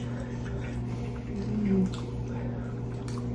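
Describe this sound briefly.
Eating at the table: forks clicking and scraping on a glass baking dish and quiet chewing.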